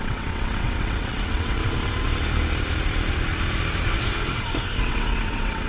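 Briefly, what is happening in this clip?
Go-kart engine running at racing speed, heard from on board, its pitch rising and falling as the kart brakes and accelerates through the corners.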